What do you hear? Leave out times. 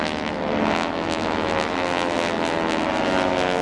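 Several North American T-6 Texan (Harvard) trainers flying in formation, their Pratt & Whitney R-1340 radial engines droning together. Several engine tones slide up and down and cross one another as the aircraft manoeuvre past.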